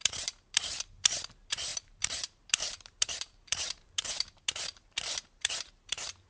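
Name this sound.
peeler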